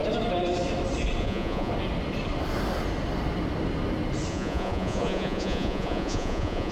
munich main station, hall - Munich main station, hall
recorded june 6, 2008.- project: "hasenbrot - a private sound diary"
Munich, Germany